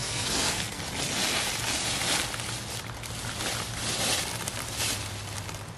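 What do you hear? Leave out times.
Dry fallen leaves rustling and crunching in a series of short bursts as a cat steps and paws through them.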